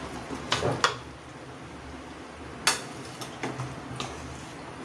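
Fried chicken pieces slid off a plate into a non-stick kadhai of masala gravy and stirred in with a spatula: a handful of clicks and knocks against the pan, the loudest about three seconds in, over a low steady sizzle.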